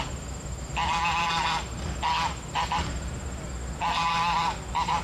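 Domestic geese honking: harsh calls in short bursts, about six of them.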